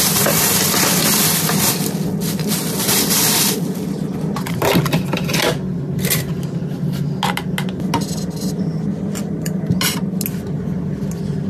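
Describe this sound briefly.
Salad being made in a wooden bowl.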